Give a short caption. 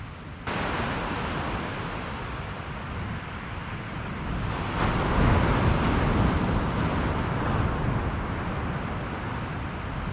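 Waves breaking on a beach, the surf swelling and falling back, with wind rumbling on the microphone.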